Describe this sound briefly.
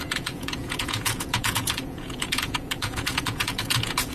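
Fast, continuous typing on a computer keyboard: a rapid stream of key clicks broken by a few brief pauses.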